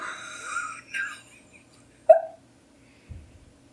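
A woman's breathy, whispered exclamation, then a single short, sharp vocal squeak as she starts to laugh. A soft low bump comes near the end.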